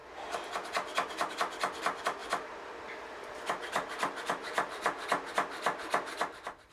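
Gritty scraping of a tool worked through damp silicon carbide and water-glass mix as it is packed into a crucible mold. The strokes come quickly and evenly, about five a second, in two runs with a short pause between them.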